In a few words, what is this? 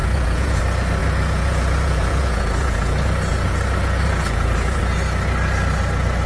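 tractor engine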